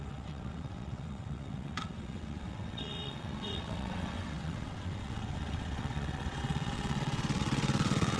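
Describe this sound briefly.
Motorcycle engine running as the bike rides up and pulls over.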